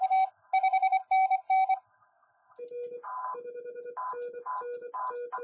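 Morse code on 10-metre CW from a QRP transceiver's speaker. For about two seconds a clean keyed tone sends dots and dashes. After a short pause a lower-pitched Morse signal comes in, with bursts of receiver hiss between its elements.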